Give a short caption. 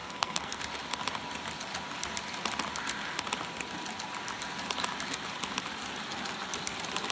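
An HO scale model freight train rolling past, its cars' wheels making a dense, rapid clatter of clicks on the track, with a thin steady whine.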